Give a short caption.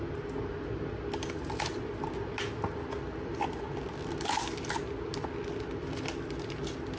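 Handling of a cardboard snack box and its foil-lined plastic pouch: crinkling and tearing as the pouch is pulled out and ripped open, with scattered sharp clicks and a few louder knocks of the box, over a steady low hum.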